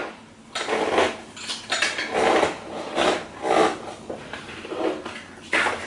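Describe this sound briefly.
Hot & Hotter hooded hair dryer's plastic hood and metal stand pole being raised and adjusted by hand: scattered clicks, knocks and rattles.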